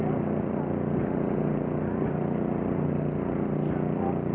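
An engine running steadily at a constant speed, a loud even drone that doesn't change pitch.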